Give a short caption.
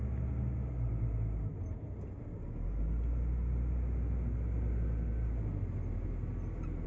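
Caterpillar 950G wheel loader's diesel engine running, rising to higher revs in three long spells, dipping briefly between them.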